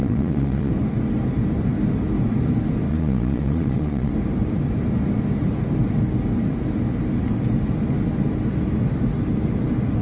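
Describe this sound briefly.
Steady low rumble of an airliner's cabin on approach to landing: jet engine and airflow noise heard from inside the cabin, even and unbroken.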